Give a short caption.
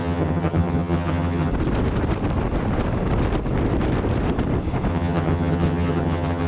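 Steady wind rumble on the microphone, with no clear engine tone.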